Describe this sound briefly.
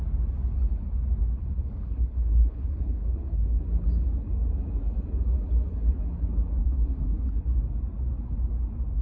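Subway train approaching slowly through the tunnel toward the platform: a steady low rumble.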